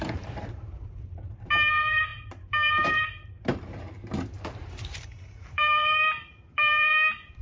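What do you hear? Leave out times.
Fire alarm horns sounding in a three-blast temporal pattern.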